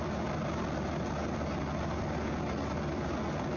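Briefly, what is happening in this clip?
Steady engine and airflow noise inside a jet airliner's cabin in cruise flight.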